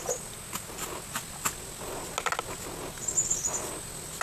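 Two short bursts of rapid, sharp clicking, one past the middle and one near the end, over faint high insect chirping in the background.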